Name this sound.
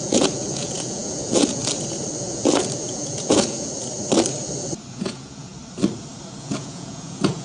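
knife chopping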